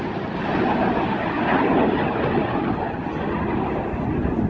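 Red Arrows BAE Hawk jet passing by in display, its jet noise swelling to a peak about two seconds in and then easing off.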